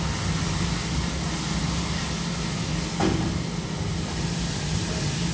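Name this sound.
frying pan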